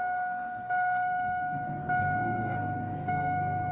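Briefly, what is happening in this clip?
Chevy Blazer ZR2's driver door slams shut.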